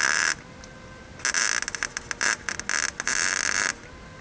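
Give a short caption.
Wire-feed welder arc crackling and sputtering as a steel bracket is welded, in two bursts.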